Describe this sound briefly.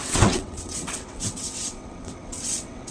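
Refrigerator door opened and a baking pan handled and put inside: several separate knocks and bumps.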